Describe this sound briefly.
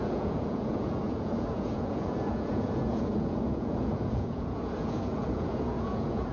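Steady cabin noise of a Scania K360iB coach cruising on a highway: engine drone mixed with tyre and road noise, unchanging throughout.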